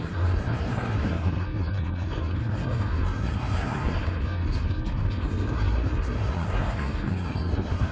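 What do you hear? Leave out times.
Intermodal freight train's loaded well cars rolling past close by: a steady, loud low rumble of steel wheels on the rails.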